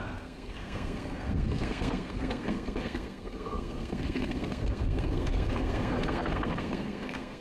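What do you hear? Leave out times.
Giant Reign 29 2 mountain bike ridden down rough singletrack: tyres rolling over dirt and rock with frequent irregular clatters and knocks as the bike hits bumps, under a low rumble of wind buffeting the microphone.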